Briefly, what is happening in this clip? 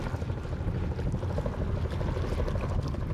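A boat engine running with a steady low drone.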